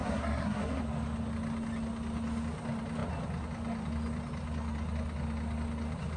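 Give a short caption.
Heavy equipment engine running steadily at an even pitch.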